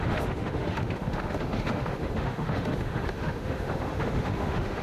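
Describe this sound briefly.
Wind buffeting the microphone at the open door of a moving Mumbai suburban local train, over the steady running rumble of the electric train on the rails. Short clicks and rattles come scattered throughout.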